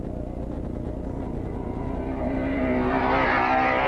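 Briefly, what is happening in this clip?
An off-road race vehicle's engine passing close by.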